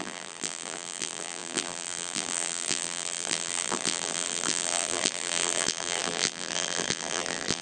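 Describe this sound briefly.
Steam locomotive and its coaches drawing in along the platform. It builds from quiet to loud with a rising hiss of steam and wheels clicking over rail joints.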